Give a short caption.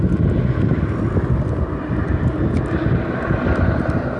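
Helicopter flying over.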